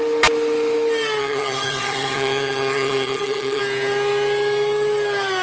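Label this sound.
thickness planer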